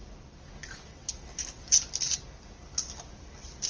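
A plastic utensil working into a microwaved egg in a plastic bowl: a quiet scatter of short, soft clicks and scrapes.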